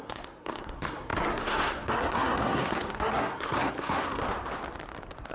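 Ground fireworks and firecrackers going off in a rapid, irregular string of bangs and crackles. They are densest in the middle and thin out toward the end.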